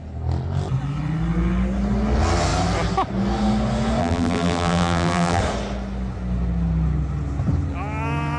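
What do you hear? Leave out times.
Several high-performance car engines revving hard and accelerating away one after another, each rising in pitch through the gears with a drop at every shift.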